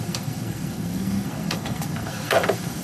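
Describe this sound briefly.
Scattered sharp clicks and light knocks from hands working the plastic lid and latch handle of a GMT400 Chevrolet/GMC truck center console as a new handle is fitted.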